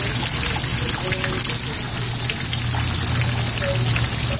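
Steady rain, with water trickling and pouring as it runs off, and faint scattered drop ticks over a low steady hum.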